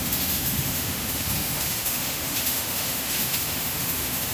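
Steady rushing noise with a low rumble underneath and a few faint crackles.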